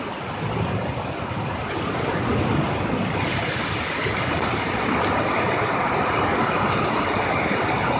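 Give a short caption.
Heavy rain falling steadily and muddy floodwater flowing through a street, a continuous wash of water noise. A few short sharp clicks stand out over it.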